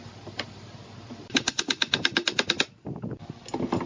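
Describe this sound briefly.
Wooden block striking chair-frame pieces to drive glued joints home.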